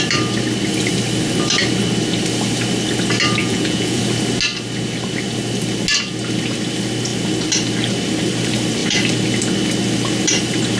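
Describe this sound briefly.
Panko-crusted shrimp patty shallow-frying in hot oil in a stainless steel skillet while hot oil is spooned over its top.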